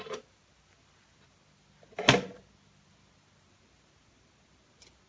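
A few brief knocks from objects being handled and set down: a soft rustling knock at the start, a sharper, louder knock about two seconds in, and a couple of faint clicks near the end.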